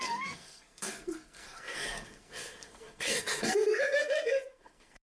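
A person laughing in a run of bursts about three seconds in, with knocks and rustling before it and a brief high wavering squeak near the start.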